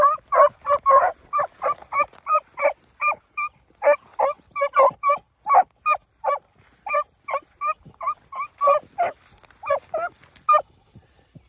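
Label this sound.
beagle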